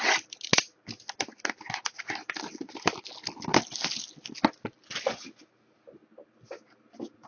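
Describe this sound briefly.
Trading card packaging being handled and opened by hand: scattered clicks and taps of the box.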